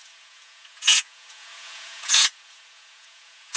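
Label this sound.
cordless drill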